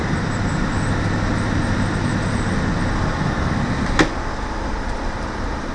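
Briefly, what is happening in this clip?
Inside the cab of a 2017 IC Bus CE diesel school bus on the move: a steady low engine hum and road noise.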